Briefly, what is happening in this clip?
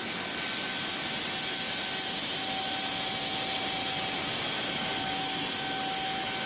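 Woodmaster CNC mortising and grooving machine running with its router spindle.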